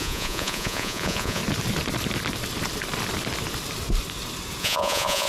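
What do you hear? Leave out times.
Sausages and strips of pork frying in a stainless steel pan on a camping stove, a steady sizzle.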